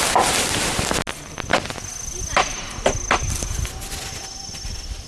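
A hiss with a sharp knock in it that stops suddenly, then a few sharp clicks and knocks. From about a second in, a faint high insect trill comes and goes.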